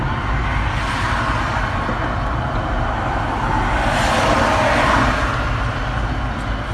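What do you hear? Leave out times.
Road traffic rumbling steadily.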